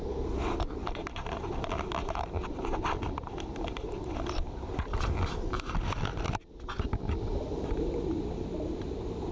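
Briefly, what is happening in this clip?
Steady rumbling noise on a handheld camera's microphone while walking.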